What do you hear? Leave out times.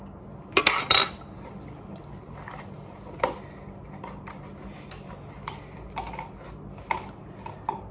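Scattered light clicks, taps and knocks of small objects handled on a metal tray while slime is being made, with a few louder knocks, over a steady low hum.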